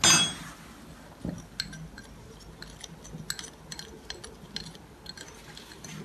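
A spoon clinking twice against a ceramic bowl near the start, the second clink louder and ringing, then a plastic measuring spoon stirring dye in the bowl with light scattered ticks against its sides.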